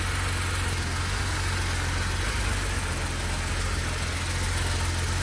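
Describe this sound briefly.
Porsche GT3 RS's 4.0-litre flat-six idling steadily through its twin centre exhaust tips, with the exhaust valve closed.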